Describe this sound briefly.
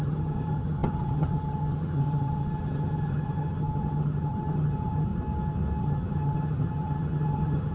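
Boeing 787-9 cabin noise through takeoff and the first climb, heard from a seat over the wing.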